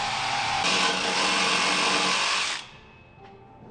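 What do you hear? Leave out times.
Cordless power tool running loud against the truck's underside exhaust.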